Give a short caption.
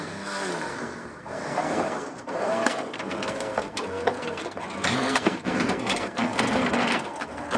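Winch motor running in repeated pulls, its pitch rising and falling as it strains, with sharp clicks and cracks throughout. It is pulling the crash-pushed radiator support of a 2019 GMC Yukon Denali back out.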